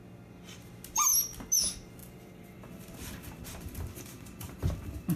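Basset hound puppy giving two short, high-pitched yips about half a second in, then its claws patter and scrabble on a tile floor, with a few soft thumps as it rolls about.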